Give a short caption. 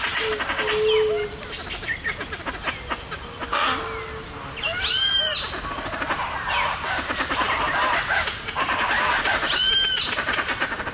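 Wild soundscape of calling birds and other animals.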